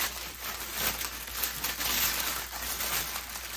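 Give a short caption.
Plastic wrapping and tissue paper crinkling and rustling as hands pull a tote bag free of its packaging.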